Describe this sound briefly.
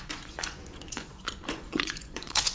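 Close-miked biting and chewing of chocolate-shelled Magnum ice cream bars.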